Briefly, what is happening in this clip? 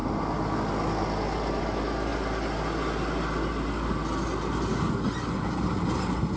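Heavily loaded multi-axle lorries and a car driving past on a highway: diesel engines running and tyres rolling on the road surface.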